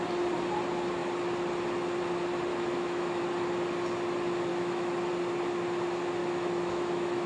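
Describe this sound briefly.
JR West 113 series four-car electric train standing at the platform with a steady hum.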